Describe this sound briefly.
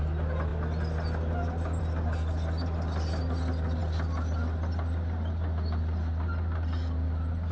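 Heavy diesel engine of a bulldozer running steadily and loudly.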